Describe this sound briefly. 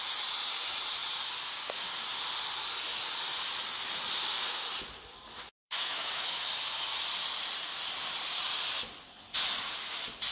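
Compressed-air spray gun hissing as it sprays lacquer onto a wooden boat hull.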